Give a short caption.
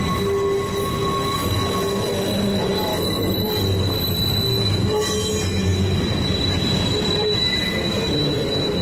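Passenger cars of a Shay-hauled train rolling slowly past on curved track.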